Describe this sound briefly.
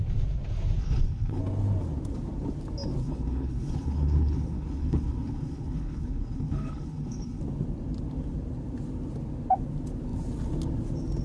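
A car driving along a road, with a steady low rumble of engine and tyres.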